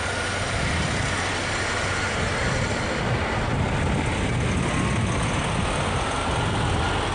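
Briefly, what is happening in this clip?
A Scania 520 lorry's V8 diesel engine heard from a distance as it hauls a heavy low-loader, a low rumble that grows steadily louder as the truck approaches.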